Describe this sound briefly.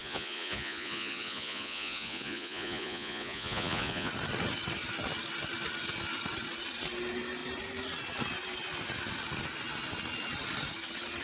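Table saw starting up and running, ripping thin wooden strips; its pitch rises and falls as the wood is fed through the blade.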